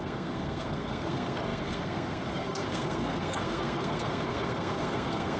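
Steady road and engine noise of a vehicle driving, heard from inside the cab, with a low hum and scattered sharp ticks.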